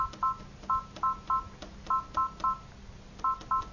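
Computerised domestic sewing machine beeping at each press of its thread-tension button as the top tension is turned right up. About a dozen short two-tone beeps come in quick groups of two or three, each with a faint click.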